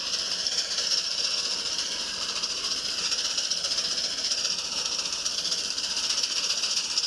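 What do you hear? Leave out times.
Massey Ferguson 240 tractor's three-cylinder diesel engine running under load while its front-mounted reaper cuts wheat, a steady clattering mechanical rattle.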